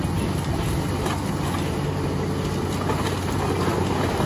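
Morbark 3400 XT horizontal grinder running under load, its 800-horsepower Caterpillar C18 diesel engine giving a steady low drone while wooden pallets are broken up inside, with dense crunching and clattering over it.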